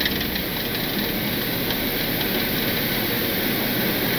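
Steady cockpit noise of an Embraer E-190 at takeoff thrust during rotation and lift-off: an even roar of airflow and engines. The low rumble eases after about a second and a half as the aircraft leaves the wet runway.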